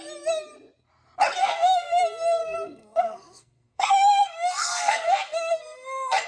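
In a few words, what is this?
dog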